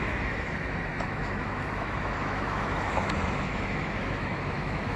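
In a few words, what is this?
bus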